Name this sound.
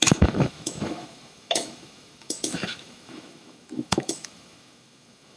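computer mouse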